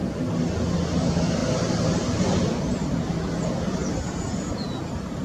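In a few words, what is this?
jet engine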